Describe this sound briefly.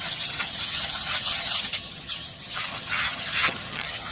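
Large fire of burning brush and trees crackling and popping, with sparks and embers flying, over a dense hiss and a steady low hum.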